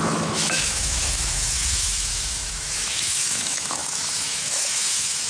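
Jianbing batter sizzling on a hot round iron griddle as it is spread thin with a stick spreader, an even hiss with a few light scrapes and clicks of the spreader. A low rumble cuts off about half a second in.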